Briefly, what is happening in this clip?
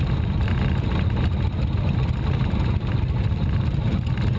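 Motorcycle engine running while riding, with steady wind rumble on a bike-mounted action camera's microphone.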